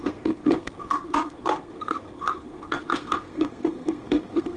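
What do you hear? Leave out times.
A person biting and chewing sticks of white school chalk close to the microphone.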